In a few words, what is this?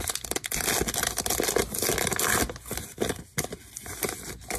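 card pack wrapper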